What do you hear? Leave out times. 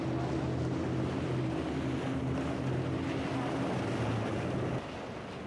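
Outboard motors of center-console boats running hard through rough inlet water, with water rush and wind on the microphone.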